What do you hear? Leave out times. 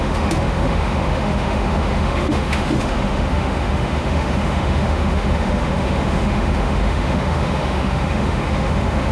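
Steady low rumble of an engine idling.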